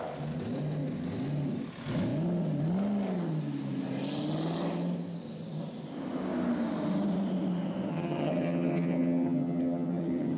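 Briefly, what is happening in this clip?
High-performance supercar engines, a succession of cars including a Ford GT, an Aston Martin Vantage and a Ferrari Enzo, revving and accelerating hard with the engine pitch climbing and falling through the gears.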